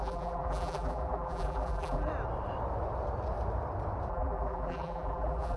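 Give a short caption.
Footsteps on dry leaf litter, a scattered run of irregular crackling steps over a steady background hiss.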